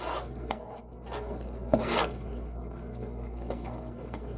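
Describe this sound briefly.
A metal perforated skimmer stirring and scraping vegetables through sauce in a wok, with scattered clinks of metal on the pan.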